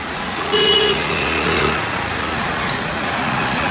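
Street traffic passing close by, with a short vehicle horn toot about a second in.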